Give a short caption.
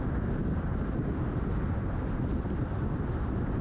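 Steady low rumble of a car driving.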